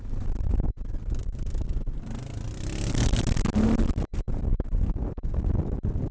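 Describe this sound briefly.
Quad bike (ATV) engine running and revving up and down over and over while riding rough ground, under a heavy, loud low rumble on the microphone. The sound is overloaded and dense.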